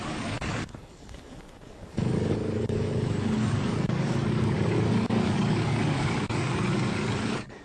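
Road traffic: trucks and other motor vehicles running past close by, the engine rumble growing heavier about one and a half seconds in.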